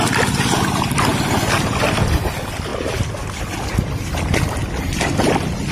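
Water splashing and sloshing, with a low motor hum under it for the first couple of seconds.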